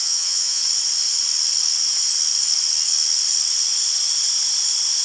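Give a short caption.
A chorus of crickets chirping steadily at a high pitch, several overlapping pitches sounding without a break.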